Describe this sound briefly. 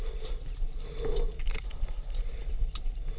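A hiker scrambling over rocks: scrapes, crunches and knocks of shoes and hands on rock and dry leaf litter.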